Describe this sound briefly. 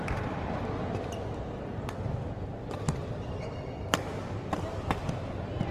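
Badminton play in a sports hall.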